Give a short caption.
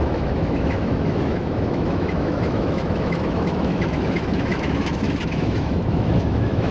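A diesel-hauled freight train of loaded log wagons rolling past, the wheels clattering steadily over the rail joints, with a low engine rumble underneath.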